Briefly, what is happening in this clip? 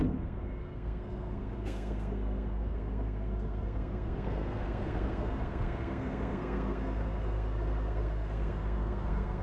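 Peterbilt 579 semi tractor's diesel engine idling steadily.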